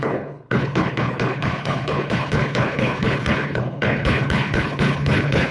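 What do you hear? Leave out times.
Small hammer tapping a small nail into a wooden frame to hold canvas.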